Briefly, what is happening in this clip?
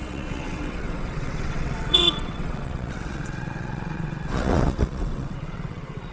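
A 100cc motorcycle engine running steadily under way.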